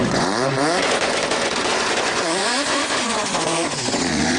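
A 900-horsepower Opel Calibra and a Daewoo Nexia 2.0 16V launching off a drag-strip start line and accelerating hard. Engine pitch rises sharply, drops back at each gear change and climbs again several times.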